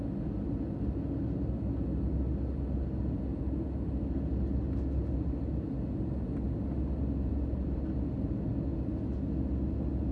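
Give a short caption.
Airbus A320 cabin noise on final approach, heard from inside the cabin near the front: a steady rumble of airflow and jet engines with a faint steady whine above it.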